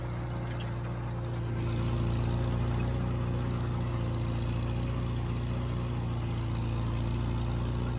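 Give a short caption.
Farmall H tractor's four-cylinder engine running steadily under load while pulling a disk harrow.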